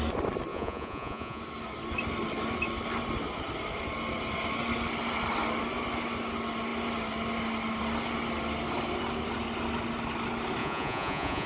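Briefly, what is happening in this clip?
Heavy diesel machinery running steadily: Doosan DX140W wheeled excavators working alongside dump trucks, giving a constant engine drone with a steady hum over a low rumble.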